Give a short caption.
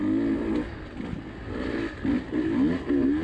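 Husqvarna TE150i TPI dirt bike's 150cc fuel-injected two-stroke engine being ridden through technical terrain, its pitch rising and falling in quick throttle blips.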